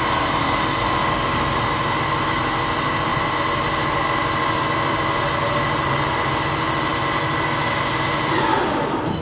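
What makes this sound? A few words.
CNC machine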